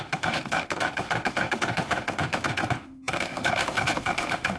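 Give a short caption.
Wire whisk beating instant chocolate pudding in a plastic bowl: a fast, steady rattle of the wires clicking against the bowl.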